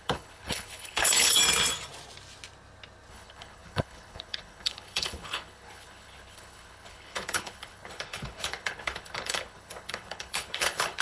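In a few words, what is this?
stick blender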